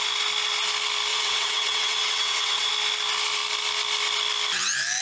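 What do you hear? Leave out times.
Light clicks and knocks of wood being handled on a saw table.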